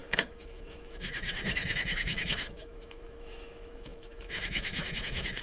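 Metal printing plate scrubbed back and forth by hand on 100-grit sandpaper laid flat on a stone slab: two runs of quick, even strokes of about a second and a half each, with a pause between. The plate is being flat-sanded to take its high spots down.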